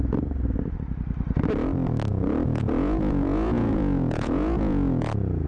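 Royal Enfield Continental GT 650's parallel-twin engine, through an aftermarket Red Rooster exhaust with no dB killer fitted, revved hard while standing. It runs steadily for about two seconds, then is blipped up and down several times, with sharp pops between the revs.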